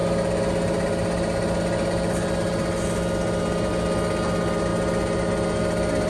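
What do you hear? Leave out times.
Large mobile crane's diesel engine running with a steady hum.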